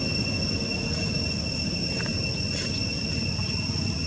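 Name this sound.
insects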